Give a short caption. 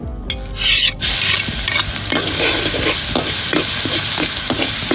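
Stir-frying in a large metal wok. Hot oil and food sizzle while a metal spatula scrapes and clacks against the pan, in two loud stretches with a quieter gap with a few clinks between them.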